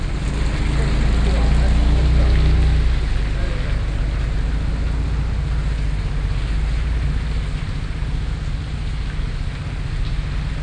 Yilan Station, Taiwan - Rainy Day
In the square in front of the station, Conversation between a taxi driver sound, Rainy Day, The traffic noise, Zoom H4n + Soundman OKM II
Yilan County, Taiwan, 5 November 2013